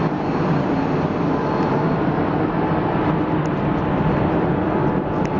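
NS Class 1700 electric locomotive running beside the platform, a loud, steady hum and rush from its fans and electrical equipment, with a couple of faint clicks near the end.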